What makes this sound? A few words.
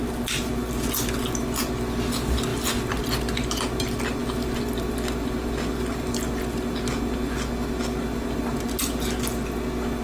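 eating chips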